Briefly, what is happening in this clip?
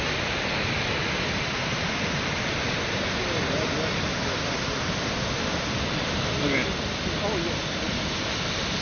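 Steady rushing noise of Niagara Falls' water, continuous and unbroken, with people's voices faintly in the background.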